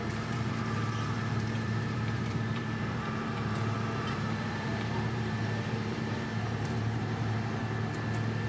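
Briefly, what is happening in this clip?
Heavy diesel engines of a paving machine and a dump truck running steadily, a deep even drone with a constant hum, while the truck tips base course aggregate into the paver. Scattered light clicks and knocks sound over it.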